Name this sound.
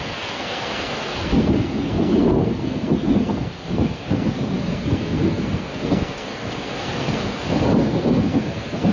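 wind noise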